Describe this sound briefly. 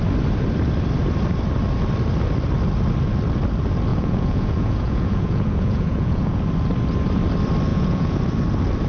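Yamaha Tracer motorcycle riding along, heard from an on-board camera: a steady low engine note under constant wind and road rush.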